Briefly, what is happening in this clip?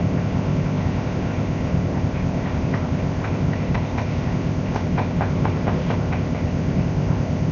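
A steady low engine drone with several even hum tones, unchanging throughout.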